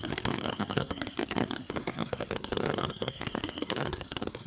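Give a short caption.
Consumer firework cakes firing in rapid succession, a dense stream of pops, bangs and crackling bursts.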